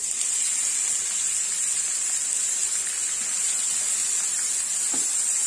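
Chopped red onions sizzling in hot oil as they are shallow-fried, a steady hiss that starts as they are tipped into the pan.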